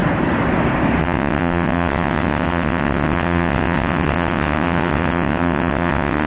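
Steady rushing noise of heavy surf breaking on a rough sea, mixed with wind.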